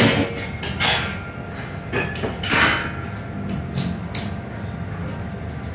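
A run of sharp knocks from hard parts being handled: several loud ones in the first three seconds and two lighter ones about four seconds in.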